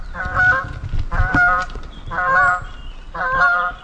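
Geese honking on the lake, four short bouts of calls about a second apart.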